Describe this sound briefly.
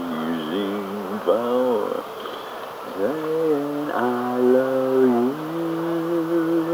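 A person humming a slow tune without words.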